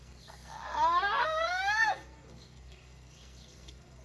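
A young woman's long wail, rising steadily in pitch for about a second and a half before breaking off: a pained cry at the burn of Tabasco-spiced noodles.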